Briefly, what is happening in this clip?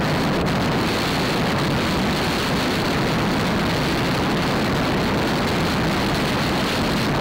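Loud, steady wind rushing over the microphone of a camera mounted on a bicycle moving at about 39 km/h, mixed with tyre noise on a wet road.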